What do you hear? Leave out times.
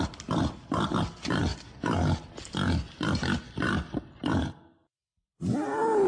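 Recorded wild boar calls played as a hunting lure.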